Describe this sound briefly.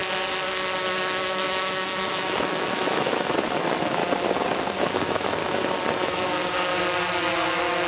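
Tarot X8 octocopter's motors and DJI 1552 propellers whirring in flight, a steady hum of many tones.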